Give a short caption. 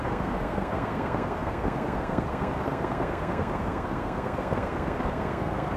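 Steady background noise, strongest in the low range, with no distinct sounds standing out.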